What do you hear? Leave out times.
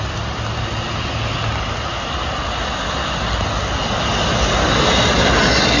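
NJ Transit multilevel commuter train, pushed by an ALP-45DP locomotive, passing at speed.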